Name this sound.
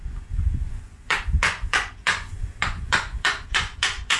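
hammer and chisel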